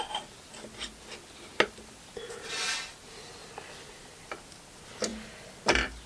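Light metallic clicks and taps as a ringed piston is set into a tapered piston ring compressor on the engine block, with a brief rub partway through. The loudest sound is a duller knock about six seconds in.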